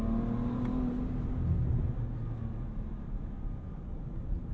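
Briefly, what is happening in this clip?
Twin-turbocharged 6.0-litre W12 of a 2023 Bentley Flying Spur Speed at cruise: a steady low drone of engine and road.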